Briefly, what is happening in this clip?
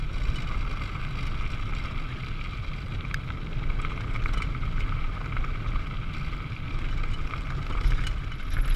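Mountain bike rolling along a gravel trail: tyres crunching on the gravel, with wind buffeting the camera microphone and a few sharp rattles over bumps.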